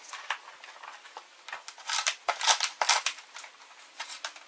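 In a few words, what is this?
parking sensor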